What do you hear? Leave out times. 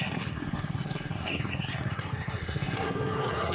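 A low, steady engine throb with fast even pulses runs throughout. Birds chirp now and then.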